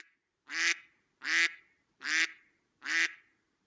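Short, nasal, quack-like honks repeated at an even pace, about one every 0.8 seconds, six times.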